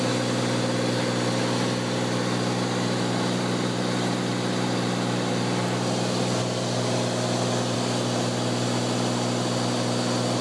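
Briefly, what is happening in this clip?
Cirrus SR20's piston engine and propeller running steadily in cruise flight at about 2420 rpm, heard inside the cabin as an even, low drone.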